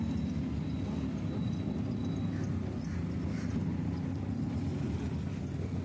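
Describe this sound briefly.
Auto-rickshaw engine running steadily as the rickshaw drives along, heard from the passenger seat inside its open cabin.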